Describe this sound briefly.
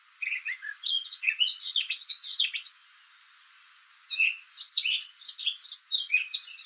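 Small birds chirping and trilling in quick, overlapping calls, with a few short pauses. The sound is thin, with no low end at all.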